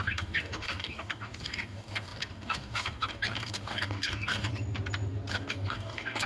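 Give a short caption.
Bantam chickens clucking and chirping, with many sharp clicks and taps, over a steady low hum.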